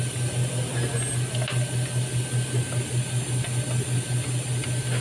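A steady low machine hum that pulses a few times a second, with one sharp click about one and a half seconds in, from a part being handled on the engine.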